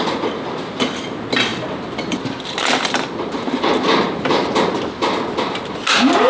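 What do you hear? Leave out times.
Hand hammer striking red-hot bearing steel on an anvil.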